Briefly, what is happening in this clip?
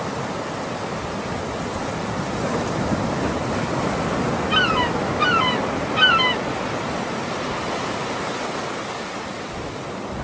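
Small waves washing onto the beach, swelling and easing, with some wind. Bird calls come over it.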